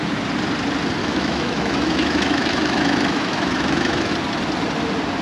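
Steady low hum of street traffic, a little fuller midway.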